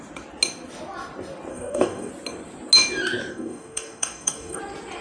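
Spoon clinking and scraping against a ceramic bowl as a thick paste is stirred, with scattered sharp taps, the sharpest about two and a half seconds in.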